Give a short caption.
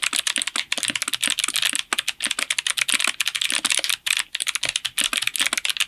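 Fast typing on Kailh Crackle Ice clicky box switches under GMK ABS Cherry-profile keycaps, on an FR4 plate in a Tofu60 aluminum case: a dense clatter of crisp clicks.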